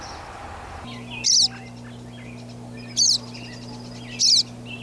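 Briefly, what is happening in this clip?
Small songbirds chirping and calling, in several short takes that change abruptly.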